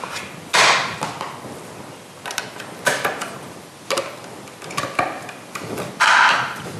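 About half a dozen sparse clicks and light knocks as a Festool PF 1200 aluminium-composite milling machine is handled with its motor off: its housing cover shut and a hand tool worked on it. The loudest knock comes near the end.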